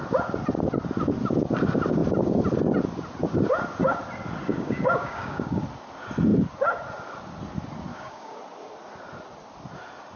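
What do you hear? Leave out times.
A flock of wild turkeys calling.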